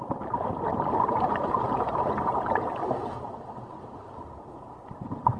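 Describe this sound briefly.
Scuba divers breathing through their regulators underwater.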